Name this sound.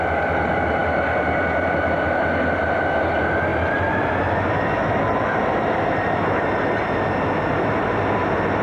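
diesel locomotive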